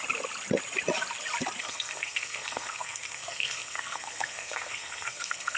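Water trickling, with light scattered clicking from a wet mesh net being handled as small shrimp are picked out of it by hand. Two sharp knocks come a little over half a second in.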